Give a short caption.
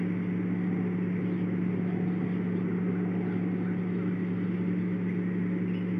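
Steady low drone with a constant humming tone, and a few faint, brief high bird chirps scattered through it.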